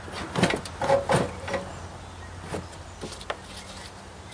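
A run of sharp knocks and scrapes, bunched in the first two seconds with a few more later, as the John Deere 2032R's fuel tank is worked against the tractor's frame and a support bar during removal.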